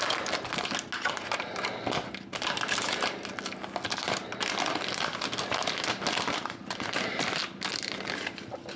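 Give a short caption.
Foil wrapper of an Upper Deck SP Game Used hockey card pack being torn open and crinkled by hand as the cards are slid out.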